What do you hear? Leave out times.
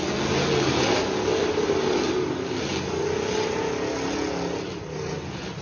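Engines of several demolition derby trucks revving up and falling back again and again, overlapping one another.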